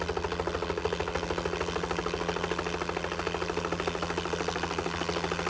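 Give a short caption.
Air ambulance helicopter's rotor chop and turbine whine, coming in to land and slowly growing louder.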